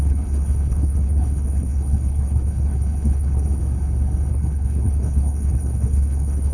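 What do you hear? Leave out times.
Steady low rumble heard from inside a car idling in stopped traffic, with a thin, constant high tone above it.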